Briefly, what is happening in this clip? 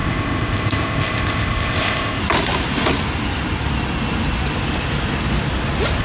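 Woven plastic sack being handled and opened, rustling, with a few sharp clicks.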